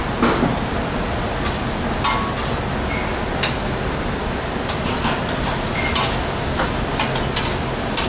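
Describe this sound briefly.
Metal spatula scraping and tapping on a flat-top griddle over a steady sizzle of eggs, an omelette and tortillas frying.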